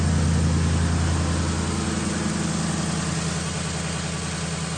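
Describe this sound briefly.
A few clicks.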